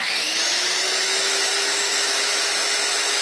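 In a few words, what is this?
circular saw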